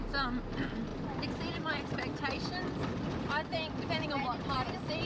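Steady engine and road rumble inside a moving Nissan Patrol's cabin, with voices talking indistinctly over it.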